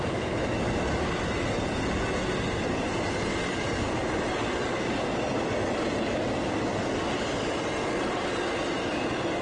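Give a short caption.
Double-stack intermodal well cars rolling past at speed: a steady rumble and clatter of steel wheels on rail, with thin high squealing from the wheels.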